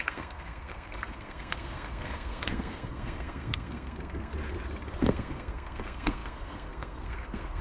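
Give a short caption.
Mountain bike rolling over a dirt trail: steady tyre and wind rumble on the camera, broken by scattered sharp clicks and rattles from the bike.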